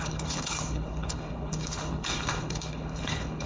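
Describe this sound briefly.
Mukbang eating sounds: black mussel shells clicking and clacking as they are handled and pried apart by hand.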